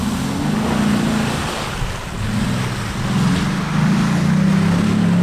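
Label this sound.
vehicle engine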